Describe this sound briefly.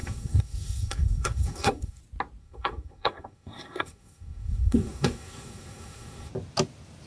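Sharp clicks and knocks of hands working fittings on a wooden OSB panel in a van: a leather strap's metal snap buttons pressed shut and the panel's hardware handled.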